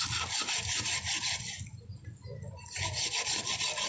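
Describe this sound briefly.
A knife sawing back and forth through a fish on a wooden chopping block, in two spells of quick scraping strokes.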